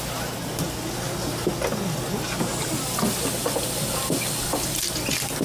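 Tap water running and splashing onto a parrotfish on a cutting board as it is rinsed. The water starts about halfway through, with a quick run of splashes and knocks near the end.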